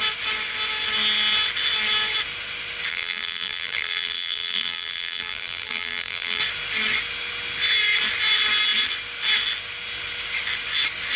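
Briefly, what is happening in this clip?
High-speed dental handpiece with a long thin fissure bur grinding into a plastic typodont incisor, cutting on and off with the pitch of the grind rising and falling as the bur is pressed and eased.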